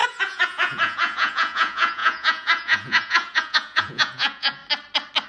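A man laughing hard in a long run of rapid, even bursts, about five a second, starting suddenly a moment in.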